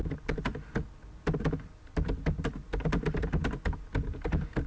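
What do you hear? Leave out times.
Typing on a computer keyboard.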